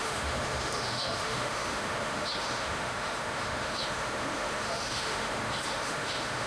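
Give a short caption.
Steady hum of an electric stand fan, with faint light ticks of bonsai wire being wound around a ficus branch by hand.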